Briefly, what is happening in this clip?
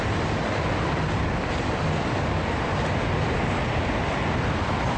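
Double-stack intermodal container train passing at trackside: a loud, steady rumble of steel wheels on rail from the loaded well cars.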